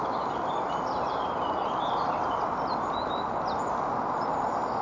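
Birds chirping faintly, with short high calls scattered through, over a steady outdoor background rush.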